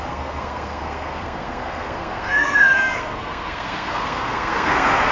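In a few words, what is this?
animal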